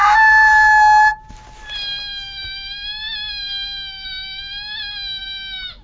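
A woman's long scream held on one high, steady pitch: loud for about a second and a half, then suddenly cut off; after a short gap it comes back quieter on nearly the same pitch, with a slight waver, and is held until it stops near the end.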